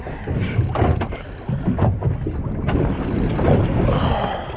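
Wind buffeting the microphone over the low rumble of a boat on the water, with a few short knocks.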